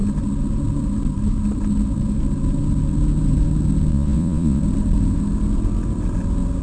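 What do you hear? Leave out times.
Mazda MX-5's four-cylinder engine heard from inside the cabin, driven hard around a track. Its pitch rises and falls as it accelerates and changes gear, over a low rumble of road noise.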